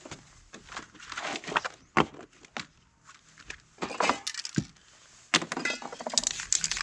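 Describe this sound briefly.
Aerosol spray paint hissing in bursts, broken by many sharp clinks and knocks of spray cans and other objects being handled and set down on the work surface.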